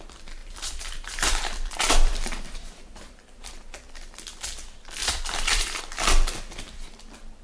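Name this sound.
foil wrapper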